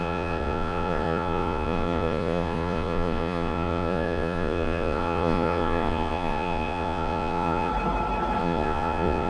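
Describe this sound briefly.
Loud, steady engine-room din of a running 16-cylinder EMD marine diesel, with several steady whining tones over the rumble.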